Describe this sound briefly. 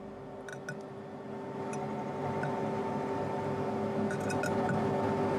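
Small wire whisk stirring dry cake-mix crumble in a bowl: a scratchy rustle that grows louder as the stirring goes on, with a few light clinks of the wire against the bowl. A steady hum runs underneath.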